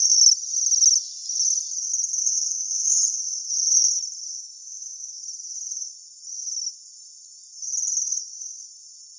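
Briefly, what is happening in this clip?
Japanese waxwings calling: a string of high, thin trills, one after another and sometimes overlapping, as from a flock.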